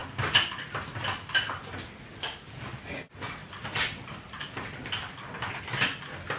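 A run of irregular light metallic clinks and knocks as a jack is set under the transmission of an engine hanging from a crane.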